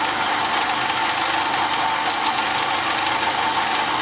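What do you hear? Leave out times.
Milling machine running steadily.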